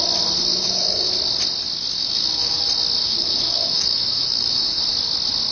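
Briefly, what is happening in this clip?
Night chorus of crickets: a steady, high-pitched trilling.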